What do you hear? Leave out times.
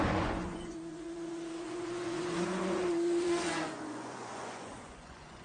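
Heavy logging truck passing on a wet highway, its engine running under the hiss of tyres on wet asphalt.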